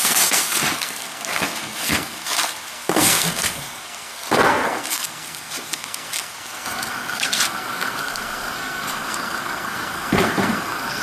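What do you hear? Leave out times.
Scattered knocks, clicks and rustles of things being handled and set down in a small room.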